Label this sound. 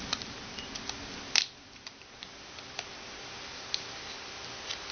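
handling noise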